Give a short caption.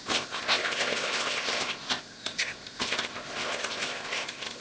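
Plastic bag of dried pappardelle pasta being handled, crinkling and rustling, with the dry pasta clicking and rattling inside in irregular bursts.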